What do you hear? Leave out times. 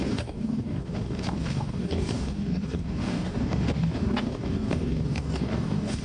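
A small fishing boat's engine running steadily with a low, even note, and wind gusting on the microphone.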